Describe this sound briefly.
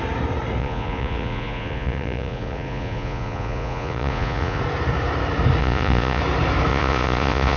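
Farmtrac 90 HP tractor's diesel engine working under load as it pulls a spring-tine cultivator through ploughed soil. The sound grows louder and fainter several times as the tractor passes back and forth.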